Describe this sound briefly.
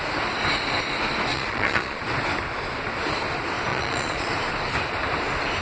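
Kawasaki R160B subway car running through a tunnel, heard from inside: a steady rushing roar of wheels on rail, with a few faint sharp clicks over the track.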